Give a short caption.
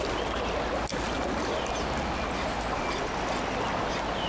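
River water flowing steadily over a shallow, riffled stretch. A couple of sharp clicks and a few short, high, falling chirps sound faintly over it.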